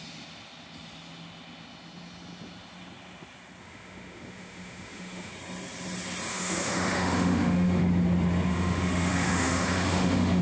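Northern passenger multiple unit passing close along the platform: a steady low hum that swells, turning into a loud rumble of running gear and wheels with a high hiss about six seconds in.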